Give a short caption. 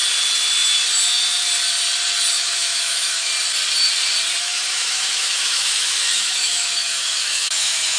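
Angle grinder with a cut-off disc slicing through a rusty flat steel bar: a steady, gritty hiss over the motor's whine, which wavers slightly as the disc bites.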